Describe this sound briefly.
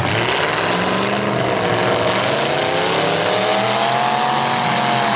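Demolition derby cars' engines revving hard, their pitch repeatedly rising and falling as the cars push and ram one another, with sudden knocks and crunches of car bodies colliding.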